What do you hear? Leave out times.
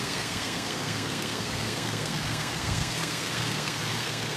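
Heavy hurricane rain falling steadily onto a flooded street, a constant hiss with scattered sharper drips close by.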